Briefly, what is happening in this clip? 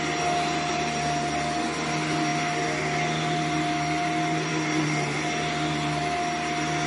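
Vacuum motor of rug-cleaning equipment running steadily, a constant hum with an airy rush over it.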